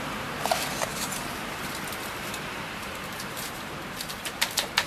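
Hands rubbing coarse salt into raw pork on a stainless steel tray, with a few scattered clicks at first and then a quick run of sharp clicks and taps of meat and salt against the metal from about three and a half seconds in.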